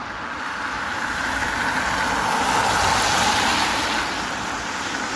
Soundscapes > Urban
A car driving by in Hervanta, Tampere. Some wind may be heard in the background. The sound was recorded using a Samsung Galaxy A25 phone
Car, field-recording